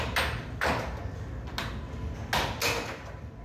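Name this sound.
air hockey table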